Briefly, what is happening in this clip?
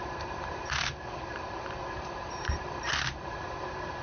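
Handling noise from reassembling the wiring and plastic switch housing in an electric impact wrench's handle.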